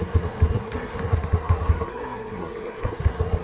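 A steady low hum with a scatter of irregular soft low thumps, heard over a video call's audio line.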